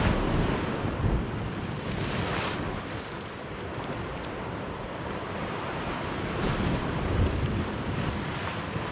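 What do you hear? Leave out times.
Sea waves washing against the rocks, with wind buffeting the microphone as a low rumble. The wash swells and eases a few times.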